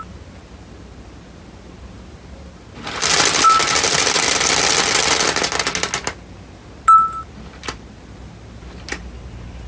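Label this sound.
split-flap display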